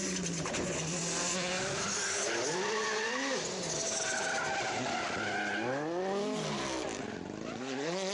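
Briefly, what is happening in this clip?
Rally car engines revving hard through tight corners, one car after another, the pitch climbing and dropping sharply with each gear change and lift off the throttle, with tyres skidding on tarmac.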